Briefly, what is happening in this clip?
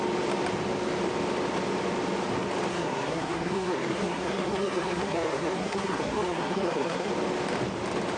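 Steady drone inside the passenger cabin of a ferry underway, the engines and ventilation running with a constant low hum and no change in pitch.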